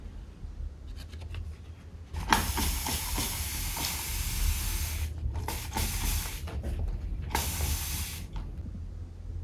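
Spray bottle misting water onto plant leaves in three hissing bursts: a long one starting about two seconds in, then two shorter ones.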